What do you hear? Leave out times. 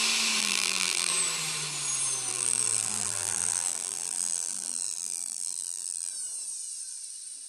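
Moulinex centrifugal juicer motor, switched on at the dial. It spins up quickly and runs at a steady whine.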